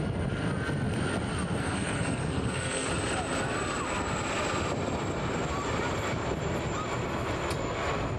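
Formation flypast of Aérospatiale Gazelle helicopters and Van's RV-8 propeller aircraft: a loud, steady mix of engine and rotor noise, with a thin high whine that slowly falls in pitch.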